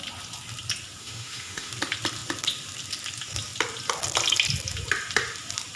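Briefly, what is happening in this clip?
Chopped garlic sizzling in hot oil in a wok, with many sharp clicks and scrapes from a metal slotted spatula stirring it against the pan.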